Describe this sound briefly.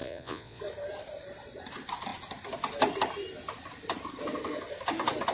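Light clicks and clatter of metal tongs against wire frying baskets at a street-cart deep fryer.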